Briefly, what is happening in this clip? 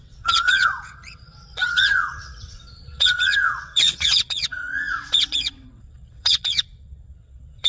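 Indian ringneck parakeets calling.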